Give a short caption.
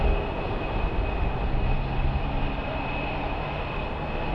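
Airbus A319's two IAE V2524-A5 turbofan engines running at taxi power with a steady high whine and rumble.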